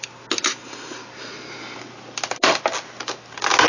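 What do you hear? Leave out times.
Clear plastic blister tray being handled and opened.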